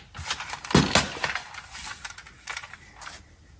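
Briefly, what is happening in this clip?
Cardboard packaging scraping and rubbing against a hard plastic toy car as it is pulled free and handled, with a few sharp knocks.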